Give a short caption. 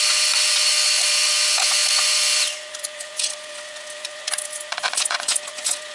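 Shop hand-tool and wall-mounting work.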